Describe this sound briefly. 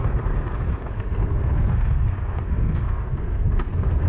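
Wind on the microphone and a steady, noisy low rumble with scattered small knocks as a one-wheeled electric board rides over a bumpy, rocky dirt road.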